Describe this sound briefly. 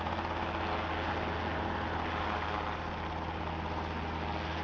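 Robinson R22 Beta II helicopter ground-running, its four-cylinder Lycoming piston engine running steadily with the main and tail rotors turning.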